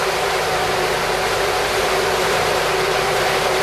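Steady rushing and splashing of water as a towed ship model's bow cuts through the tank, throwing up its bow wave, with a faint steady hum underneath.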